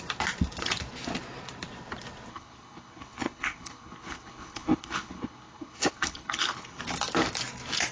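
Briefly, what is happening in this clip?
A thin pry tool scraping and prying under the adhesive strips that hold down the battery of a 2015 15-inch MacBook Pro, the tape tearing loose in short, irregular scrapes and clicks.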